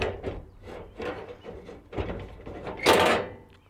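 Metal tools scraping and clicking against the sheet-metal cowl of a 1967-72 Chevy truck as a retaining clip is pried off a wiper transmission arm, with a louder clunk about three seconds in as the arm comes free.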